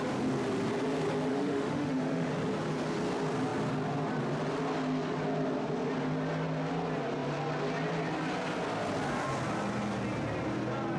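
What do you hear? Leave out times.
IMCA modified dirt-track race cars' V8 engines running at racing speed, several at once, their pitch rising and falling as they go around the oval.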